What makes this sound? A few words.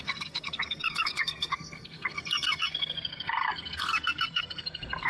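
bird call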